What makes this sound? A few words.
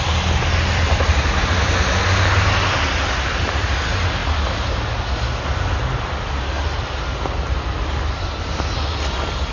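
footsteps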